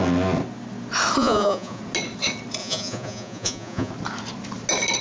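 A girl's short wordless vocal sounds, then a quick series of sharp clinks and taps with a slight ring, and one more clink near the end.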